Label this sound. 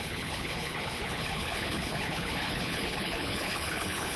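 steam train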